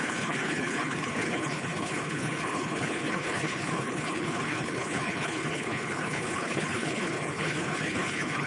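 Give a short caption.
Car ferry's engines droning steadily on board, a constant mechanical hum with a noisy hiss over it.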